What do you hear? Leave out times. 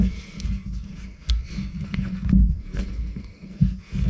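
Light clicks, taps and scrapes of a folding Allen key set turning a through screw into a snowmobile power valve housing and block, with the parts handled on the workbench.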